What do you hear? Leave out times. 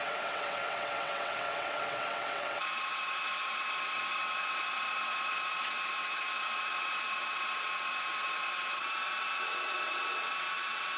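Colchester 1800 manual lathe running steadily with a whine of several steady tones while a tool single-point cuts an external thread.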